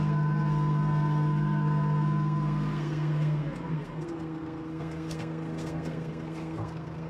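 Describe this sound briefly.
Kubota LX2610 compact tractor's three-cylinder diesel engine running steadily at raised revs.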